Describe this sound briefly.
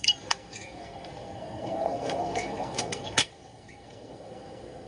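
Small clicks and clinks of plastic and metal parts being handled as a chainsaw carburetor and its fuel lines are worked loose, over a steady low background rumble.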